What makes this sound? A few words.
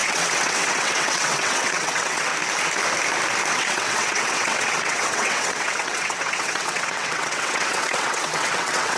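applause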